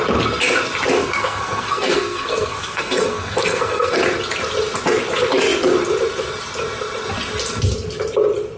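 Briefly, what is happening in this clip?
Water running from a mixer tap into a ceramic washbasin while a man scoops it in his hands and splashes it onto his face, a quick run of splashes.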